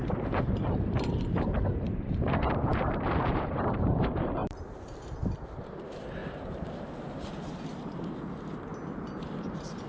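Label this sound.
wind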